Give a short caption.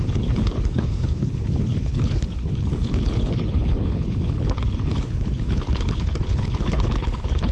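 Wind buffeting a GoPro's microphone over the rumble and rattle of a mountain bike descending a rough, dry dirt trail, with scattered clatters as it hits roots and bumps.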